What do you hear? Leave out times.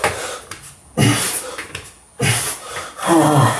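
A man breathing hard between and during Navy SEAL burpees: a string of loud exhales and gasps, a couple with a voiced edge. Short sharp thumps from hands and feet landing on the exercise mat come in between.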